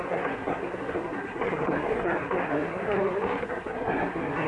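Railroad freight car rolling along yard track: a steady rumble of wheels on rail with irregular clanks and clicks, and a faint steady whine for a couple of seconds in the middle.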